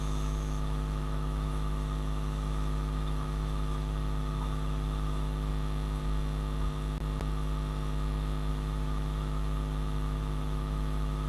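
Steady electrical mains hum in the recording: an unchanging low buzz made of several even tones, with nothing else over it.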